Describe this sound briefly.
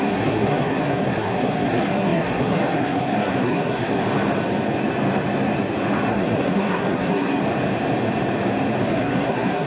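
Metal-melting furnace burner running with a steady, loud rushing noise while the bronze charge melts in the crucible.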